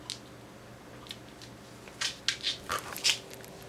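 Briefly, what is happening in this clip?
A cat biting and chewing on a play string, heard as small irregular clicks and crackles that come in a few short clusters.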